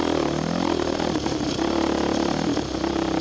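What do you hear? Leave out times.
Dirt bike engine running steadily while being ridden over rocky trail, its pitch rising and falling with the throttle, with occasional short rattles and knocks.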